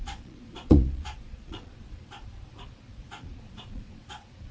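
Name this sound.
clock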